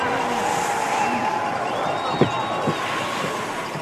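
Finish-area ambience of a ski race: a steady outdoor hiss with faint distant voices, slowly fading out.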